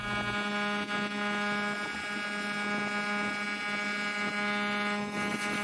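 Air compressor running with a steady hum, and a siphon spray gun hissing out a burst of air and glaze about five seconds in.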